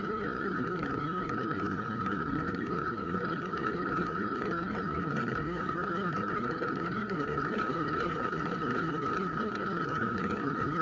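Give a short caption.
Bicycle disc brakes dragging on a steep descent: the rushing of semi-metallic pads on the rotor with a steady whine, the squeal that the rider blames on the Centerlock rotor mounting, carried loudly into the camera mount as structure-borne noise. A low rumble of rolling noise runs underneath.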